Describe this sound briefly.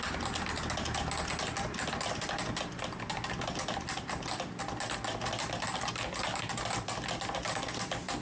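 Continuous fast typing on a CM Storm Novatouch TKL keyboard with Topre electrostatic capacitive switches and KBTalking PBT side-printed keycaps.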